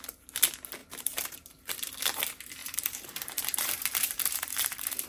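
Crinkling and crackling of a perfume sample's wrapping handled between the fingers: a run of irregular quick crinkles.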